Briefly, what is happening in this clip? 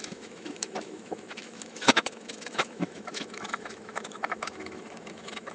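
Irregular clicks, snaps and rattles of a portable Bluetooth speaker's plastic casing being taken apart by hand: end caps and grille prised off.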